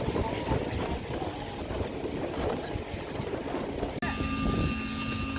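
Concrete-pour machinery running: a rough, busy engine noise that cuts off abruptly about four seconds in and gives way to a steadier engine hum with a higher whine above it.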